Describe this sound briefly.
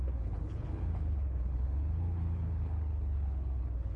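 Air-cooled flat-six engine of a 1987 Porsche 911 heard from inside the cabin while driving, its revs rising and falling through gear changes. It includes throttle blips to match revs on double-clutched downshifts.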